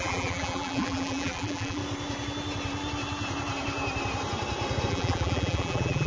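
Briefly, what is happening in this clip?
Homemade battery-powered ride-on truck driving over a dirt road, its electric drive motor and gears running with a thin, wavering whine.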